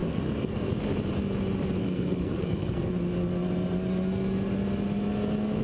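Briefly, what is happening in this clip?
Motorcycle engine heard from an onboard camera while lapping a track.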